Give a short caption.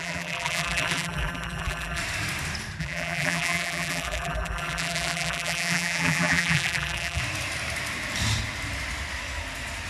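LEGO 12V train motor in a powered carriage running the train along the track, a steady small-motor whir.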